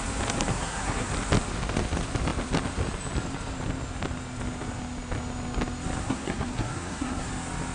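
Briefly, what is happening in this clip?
Inside the cabin of a BMW E46 SpecE46 race car at racing speed: the straight-six engine runs hard at high revs.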